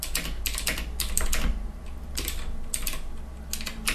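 Typing on a computer keyboard: an uneven run of key clicks with a brief pause midway.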